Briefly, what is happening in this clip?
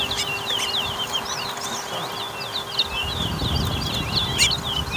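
Towa-towa (large-billed seed finch) singing in a bird race: a fast, unbroken run of short, high, sweeping chirps.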